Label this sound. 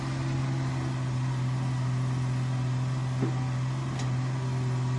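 excavator engine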